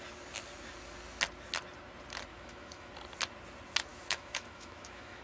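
Steady hum of an electric fan running on high, with several sharp, irregular clicks as the cat's mouth knocks the plastic toy.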